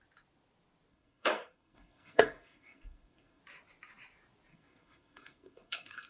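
Handling sounds while chocolate muffin batter is spooned into paper baking cups: a spoon knocking and scraping, with two sharp knocks about a second and a half and two and a half seconds in. Quick crinkly clicks of paper cups being handled near the end.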